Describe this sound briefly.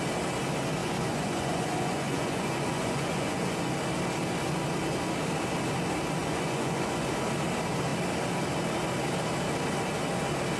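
Giddings & Lewis 84 CNC vertical turning lathe running, a steady machine hum with a few faint steady tones over it, unchanging throughout.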